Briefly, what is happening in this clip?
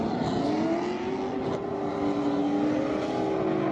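Several drift cars sliding together, their engines revving up and down on and off the throttle, with tyre squeal and skidding.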